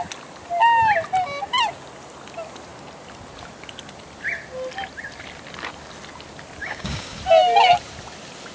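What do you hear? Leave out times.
Black swans calling.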